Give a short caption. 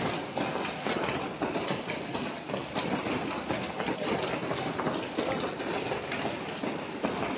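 Hail mixed with heavy rain falling: a dense, steady hiss full of small clicks and taps from hailstones striking.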